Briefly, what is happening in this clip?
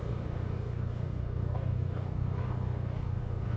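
Vehicle engine running steadily while driving along a road, a continuous low drone with road and wind noise.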